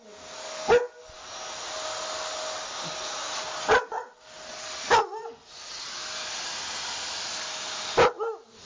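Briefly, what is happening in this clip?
A vacuum cleaner runs with a steady rushing noise while a husky barks loudly at it about a dozen times, singly and in quick runs of two or three. The barking is the dog's fear of the vacuum.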